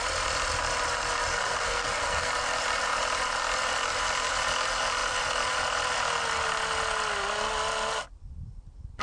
Sound effects > Vehicles
Ford 115 T350 - Motorized side mirror
Ford, Tascam, A2WS, FR-AV2, 2003, Vehicle, 115, Ford-Transit, August, Single-mic-mono, Old, SM57, France, 2025, Van, T350, Mono, 2003-model